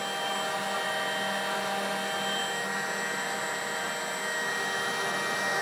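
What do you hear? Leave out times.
Electric motor with a 4:1 reduction gearbox turning a four-blade model-aircraft propeller on a thrust test stand: a whine with several stacked tones.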